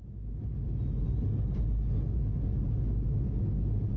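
Steady low rumble of a car driving, heard from inside the cabin: engine and tyre noise on a wet road, fading in over the first half second.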